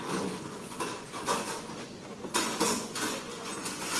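Macaques' hands and feet scuffing and clicking on clay roof tiles in irregular light bursts, the clearest about one and a half seconds in and again around two and a half to three seconds in.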